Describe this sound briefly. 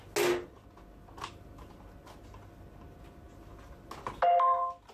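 Blister packaging of plastic and card being handled and opened: scattered separate clicks, knocks and crinkles.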